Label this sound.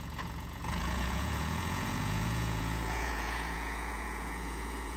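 tractor engine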